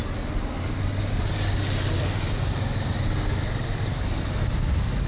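Motorcycle engine running as the bike rides through a flooded street, with a steady low hum and water swishing around the tyres.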